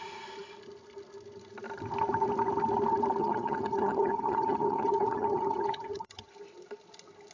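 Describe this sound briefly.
Scuba diver's regulator exhaling underwater.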